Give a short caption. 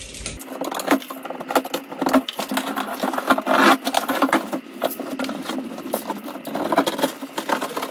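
A cardboard shipping box being slit open with a utility knife and handled: scattered clicks, scrapes and rustles.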